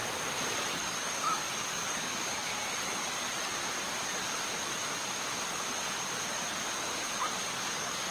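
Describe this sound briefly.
Rainforest stream rushing steadily over rocks.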